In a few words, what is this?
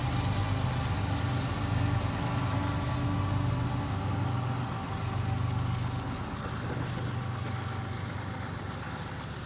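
freight train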